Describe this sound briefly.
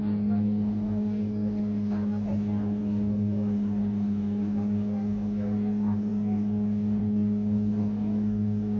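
Motorboat engine running at a steady cruising speed, a constant low drone.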